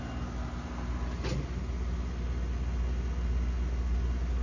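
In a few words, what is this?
background rumble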